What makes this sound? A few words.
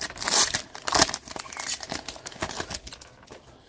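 pack wrapper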